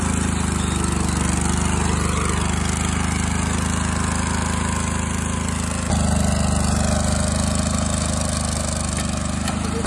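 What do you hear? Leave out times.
Lawn tractor engine running steadily under a mower deck.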